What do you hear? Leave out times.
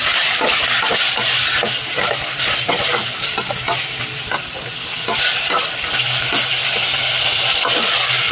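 Chopped garlic sizzling in hot oil in a stainless steel pot, stirred with a spatula that clicks and scrapes against the pot.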